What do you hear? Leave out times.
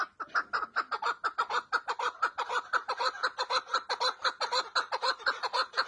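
Male chukar partridge calling.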